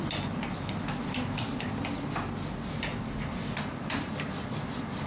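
Handled wooden dough roller with a metal frame rolling a ball of dough flat on a floured wooden board: faint rubbing with a scattering of irregular light clicks.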